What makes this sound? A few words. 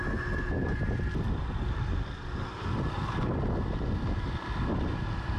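wind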